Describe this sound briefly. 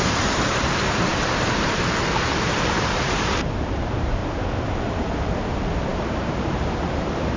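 Rushing water of a mountain river and waterfalls, a steady noisy rush.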